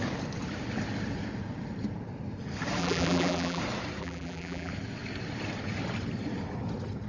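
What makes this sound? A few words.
sea waves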